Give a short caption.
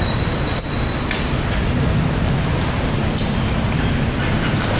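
Woodland ambience.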